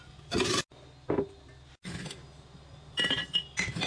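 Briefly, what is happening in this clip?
Kitchen items being handled in a string of sharp clicks and knocks, starting with a coffee machine's plastic drip tray being set down.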